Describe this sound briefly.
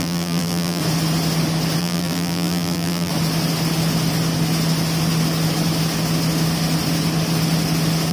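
Flour-mill machinery running with a steady, unchanging hum, over the hiss of wheat grain streaming from a spout onto a heap.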